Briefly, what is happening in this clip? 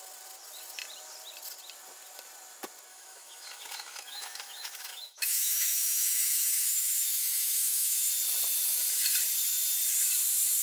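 A steel-wool soap pad scrubbing lightly on the grill's sheet-metal burner tray.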